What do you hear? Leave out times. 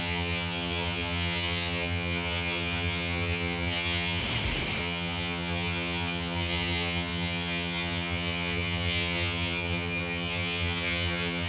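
Night insects calling: crickets keep up a steady high trill.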